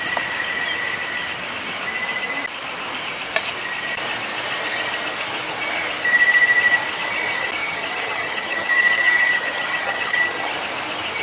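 Night chorus of crickets and other insects: a steady shrill trilling over a higher continuous pulsing buzz, with louder trills swelling for about a second at a time. A single sharp click comes about three and a half seconds in.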